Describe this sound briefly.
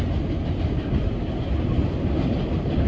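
R62A subway car running between stations, heard from on board: steady rumble of steel wheels on rail.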